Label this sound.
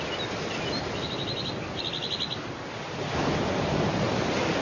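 ocean waves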